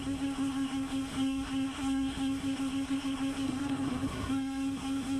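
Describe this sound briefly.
MJX Bugs 5W quadcopter's brushless motors and propellers whining steadily in flight, heard close up through the camera mounted on the drone.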